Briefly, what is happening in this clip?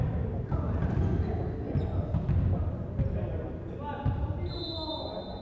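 A volleyball bouncing and being hit on a hardwood gym floor, among players' shouts and spectators' voices echoing through a large gym.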